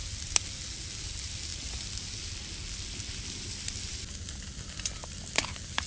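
Steak sizzling in a titanium fry pan over a wood fire, with a steady hiss and a few sharp pops.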